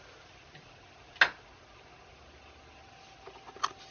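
Two sharp clicks about two and a half seconds apart, the first much the loudest, with a few softer ticks just before the second. A faint steady high tone comes in about halfway through.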